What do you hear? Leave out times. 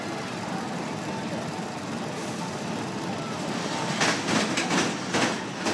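Fairground din from a small kiddie roller coaster, its train of cars rumbling along the steel track.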